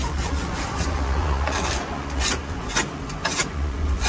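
Knife blade scraping dried chicken droppings off a wooden roosting bar: a series of short, rasping strokes, several a second.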